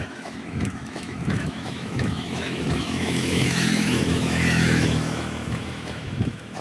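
A motor vehicle drives past, growing louder for a few seconds and fading again, loudest about three and a half to four and a half seconds in. Running footsteps on asphalt beat a steady rhythm around it, plainest at the start and near the end.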